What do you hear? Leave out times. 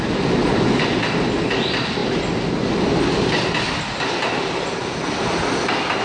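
R68 subway train with Westinghouse 1447-C traction motors pulling out of the station.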